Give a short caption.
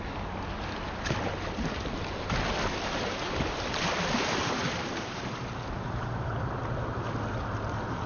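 Whitewater rapids rushing and churning around a kayak as it runs a wave train, with wind buffeting the camera microphone.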